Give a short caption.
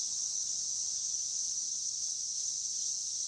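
Chorus of cicadas: a steady, unbroken high-pitched drone with no pauses or changes in loudness.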